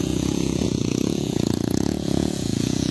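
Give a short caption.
Stunt motorcycle's engine running loud and continuous under throttle as it is ridden in wheelies.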